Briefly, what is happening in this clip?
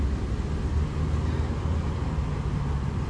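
Street traffic: motor vehicles running past.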